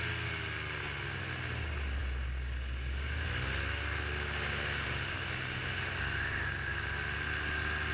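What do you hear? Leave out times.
Parajet V3 paramotor's two-stroke engine and propeller running in flight under a hard stress-test workout.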